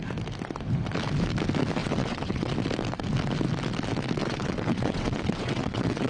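Strong typhoon wind gusting and buffeting the microphone, a dense rushing noise full of crackles that thickens about a second in.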